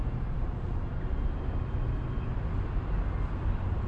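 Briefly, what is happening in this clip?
Steady low rumble of a large building's interior ambience, with faint thin tones over it.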